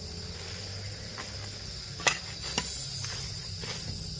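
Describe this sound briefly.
Insects chirring in a steady high-pitched drone. A few sharp clicks or snaps break in over it.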